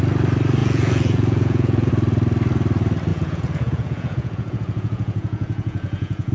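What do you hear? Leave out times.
Motorcycle engine running steadily under way.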